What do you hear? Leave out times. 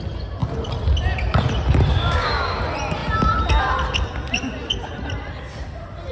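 Indoor volleyball play echoing in a large gym: the ball is struck and hits the court a few times, and players shout and call out. Short high squeaks, typical of shoes on the wooden floor, come several times.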